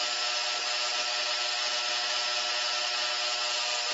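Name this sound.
milling machine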